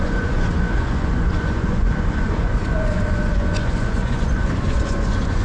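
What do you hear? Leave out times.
Stationary Ohmi Railway 800 series electric train standing at the platform, its onboard equipment giving a steady low hum with a thin, steady high whine over it.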